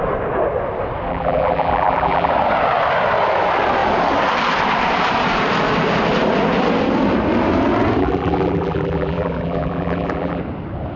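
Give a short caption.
F-16 Fighting Falcon jets flying past at an airshow, loud jet noise.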